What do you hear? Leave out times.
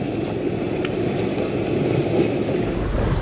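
Sea surf washing against a rocky shore, with wind on the microphone.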